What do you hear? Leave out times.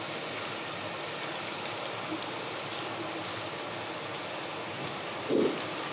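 Steady rush of running water, like a tap at a sink, with a handful of sharp knocks scattered through it.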